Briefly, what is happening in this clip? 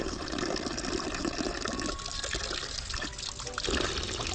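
Running water splashing steadily, from a drinkable spring.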